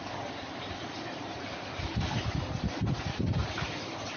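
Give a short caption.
Clothes being washed by hand in a steel kitchen sink: a wet cloth is squeezed, wrung and dunked in a basin of water, giving irregular splashes and soft thuds.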